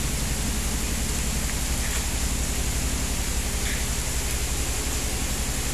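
Diesel engine of a home-built mobile sawmill vehicle running steadily, with an even, rapid low beat.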